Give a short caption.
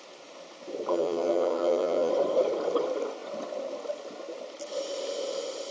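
A scuba diver's regulator breathing, heard underwater.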